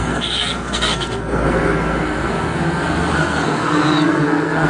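Heavy goods truck passing close by, its diesel engine and tyres growing louder to a peak about four seconds in. A few brief high-pitched squeals sound about a second in.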